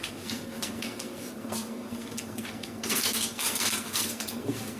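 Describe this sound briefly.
Plastic sachet of curry powder crinkling and crackling as it is handled, in bursts.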